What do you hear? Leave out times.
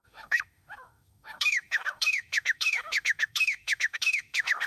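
Grey francolin calling.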